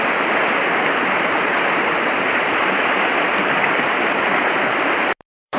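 Steady, even rushing of river water flowing past the bank, broken near the end by a brief total dropout to silence.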